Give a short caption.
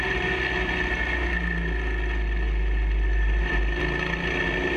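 Motorcycle engine running on the move, its revs rising and falling again and again with throttle and gear changes through the bends, over heavy wind rush on the microphone and a steady high-pitched whine.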